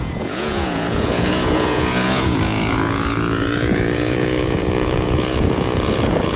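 Classic Pontiac car engine revving hard under acceleration; its pitch dips and climbs again about half a second in, then holds high and fairly steady.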